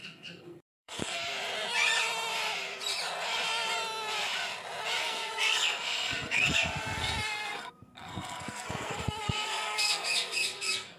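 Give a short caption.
Alexandrine parakeets calling and squawking, many voices overlapping into a continuous chatter of pitched calls and sliding screeches.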